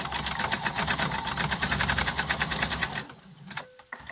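Electric domestic sewing machine running at speed, the needle stitching in a fast, even rhythm for about three seconds before it stops.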